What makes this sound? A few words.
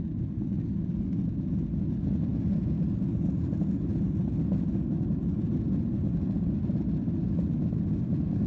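airplane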